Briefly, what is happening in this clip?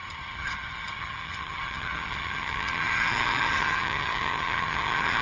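Steady wind and road rush on a bicycle-mounted camera riding along a road, with motor traffic passing.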